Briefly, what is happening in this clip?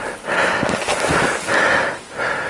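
Footsteps crunching through deep snow at a walking pace, with a few short knocks.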